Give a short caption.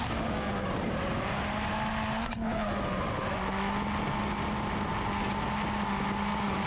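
Turbocharged Mazda Miata's engine held at a steady high pitch through a drift, with tyres squealing.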